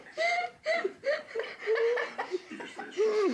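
A person laughing in short bursts of chuckles.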